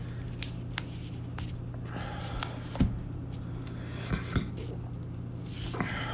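Fingers pressing and squeezing a new screen into an iPhone 8 Plus's frame: scattered small clicks and taps, the sharpest about two seconds in, with short spells of rubbing and scraping near the middle and again near the end.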